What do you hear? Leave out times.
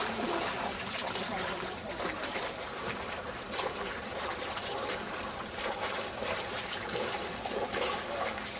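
Front-crawl swimmer's arm strokes splashing close by in open water: irregular splashes over continuous sloshing water.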